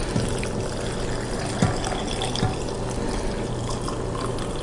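Hot pickling brine pouring from a small saucepan into a glass mason jar of sliced banana peppers: a quiet, steady trickle with a few small drips.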